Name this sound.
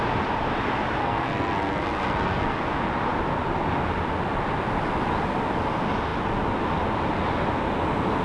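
jet engine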